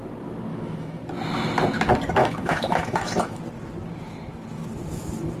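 Light clicks and rattles of painting tools and supplies being handled, a quick cluster of them about one and a half seconds in that lasts under two seconds.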